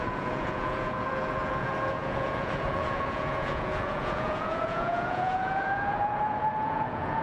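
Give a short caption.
Pratt & Whitney PW4074 turbofans of a Boeing 777-200 spooling up for the takeoff roll: a steady whine over a broad rumble.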